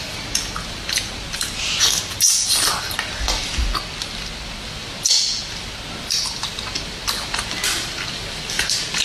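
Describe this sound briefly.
Shells of cooked spicy crayfish cracking as they are twisted apart and peeled by hand: an irregular run of sharp little clicks and crackles.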